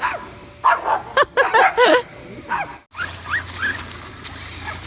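A quick string of short, high-pitched yelps and squeals from young girls about a second in. An abrupt break follows, leaving a quieter, steady low background hum with a few faint calls.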